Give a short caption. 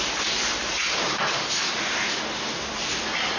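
Two grapplers in cotton gis scrambling on a mat: fabric rustling and brushing, with hands and bodies slapping and scuffing on the mat in short, irregular strokes.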